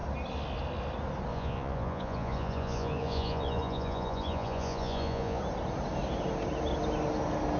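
Electric RC plane's brushless motor and 15x7 propeller droning overhead in flight, a steady hum that grows slightly louder as the plane comes nearer. Birds chirp now and then.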